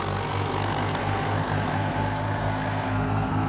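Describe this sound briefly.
Fiat 480 tractor's three-cylinder diesel engine running steadily under load, driving a wheat thresher through a shaft, mixed with the noise of the threshing machine.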